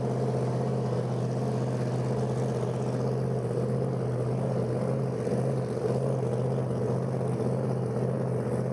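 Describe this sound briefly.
Supercharged Hemi V8 of a Plymouth Road Runner drag car idling steadily while staged at the line, its note holding even with no revving.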